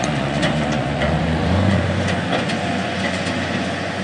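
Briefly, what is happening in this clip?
IH Farmall 806 tractor pulling a loaded silage wagon away over gravel, its engine running and fading as it drives off. Wagon rattles and knocks recur.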